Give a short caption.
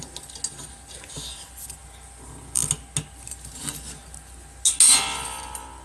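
Parts of a microphone boom stand clicking and knocking as they are handled and fitted together.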